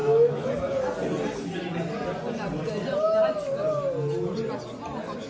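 People talking at a table, with the background chatter of a busy restaurant's diners.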